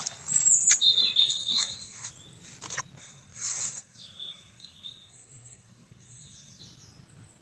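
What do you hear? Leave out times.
Birds calling and chirping.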